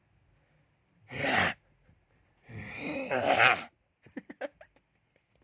Witch Attack
Scary, Attack, Witch